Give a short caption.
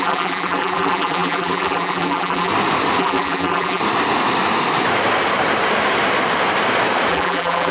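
Mountain creek rushing through rapids over boulders: a steady, even rush of white water.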